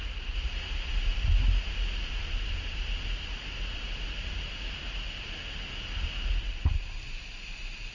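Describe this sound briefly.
Steady rushing of Sekumpul Waterfall and the river rapids below it, a loud even hiss with a low rumble. A few thumps break through.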